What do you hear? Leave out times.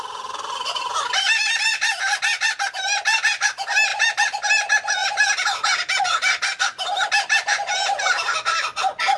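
Laughing kookaburra calls: long runs of the fast, cackling laugh of rapidly repeated notes.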